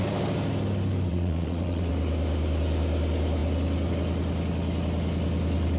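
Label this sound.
truck engine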